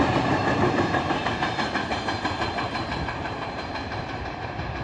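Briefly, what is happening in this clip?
Container freight train's wagons rolling along the track, with wheels clicking over the rail joints.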